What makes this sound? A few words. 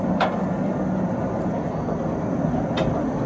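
sawmill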